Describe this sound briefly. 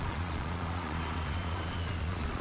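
Steady low rumble of vehicle and traffic noise.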